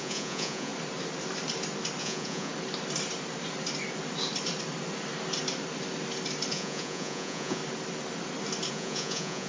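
Small kitchen knife peeling a raw potato by hand: a run of faint, short scraping strokes at an uneven pace, over a steady low hum.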